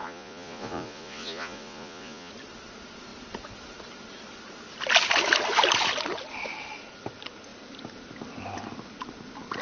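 A hooked wels catfish thrashing at the surface beside a boat: one loud splash about four and a half seconds in that lasts a second or so. Small drips and splashes of water come before and after it.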